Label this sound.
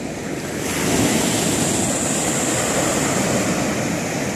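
waves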